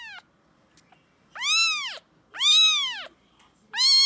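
Kitten meowing in high-pitched calls. A short falling tail of a meow comes at the start, then two meows about a second apart that rise and fall in pitch. Near the end comes a long, loudest meow that slowly falls.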